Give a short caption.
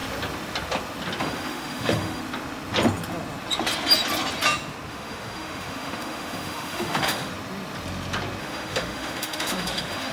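Diesel engines of a hydraulic excavator and a flatbed truck running steadily, with several loud metallic clanks and squeals.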